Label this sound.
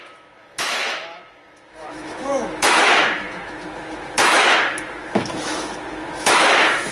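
pistol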